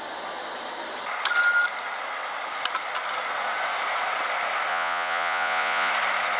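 Snowcat (piste groomer) engines running as a steady, noisy hum that grows louder from about three and a half seconds in. A short single beep comes about a second in, with a couple of faint clicks about a second later.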